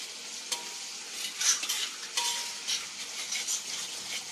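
Sambal chili paste sizzling in a wok while a spatula stirs it, scraping against the pan several times, with a brief metallic ring about a second in and again about two and a half seconds in.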